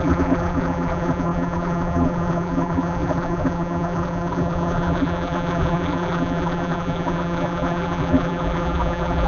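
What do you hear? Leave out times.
Old Fiat 480 tractor's diesel engine running steadily under load, driving a wheat threshing machine through a long shaft, with the thresher running.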